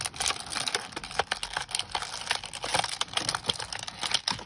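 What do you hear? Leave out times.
An action figure's plastic packaging crinkling and crackling with many quick clicks as the figure is worked out of its box. There are two loud knocks.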